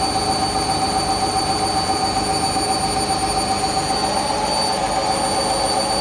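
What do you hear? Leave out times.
Hoover washing machine in its final spin with an unbalanced load.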